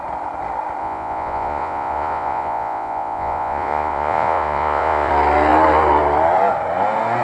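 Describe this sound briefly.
Two-stroke Kawasaki dirt bike engine running, revving up and down.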